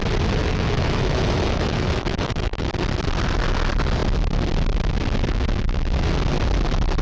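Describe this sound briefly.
Loud, heavily distorted rumbling noise from an edited logo's sound track, starting suddenly and holding steady.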